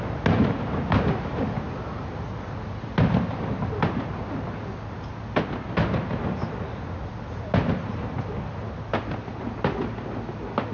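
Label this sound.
fireworks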